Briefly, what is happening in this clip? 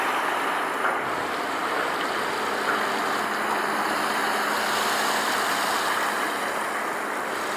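Steady outdoor background noise, an even rushing wash like water and distant traffic, with a faint low hum under it.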